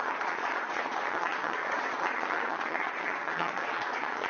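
A small seated audience applauding steadily.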